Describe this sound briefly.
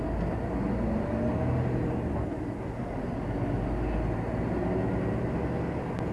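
Lorry cab interior as the truck rounds a roundabout and accelerates away: the diesel engine's low drone and road noise, growing louder as the speed rises, with a few faint clicks and rattles.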